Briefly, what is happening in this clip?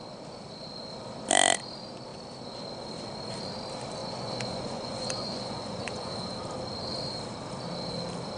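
Insects chirping steadily in a high, pulsing trill over a dull rustle of wind in the woods.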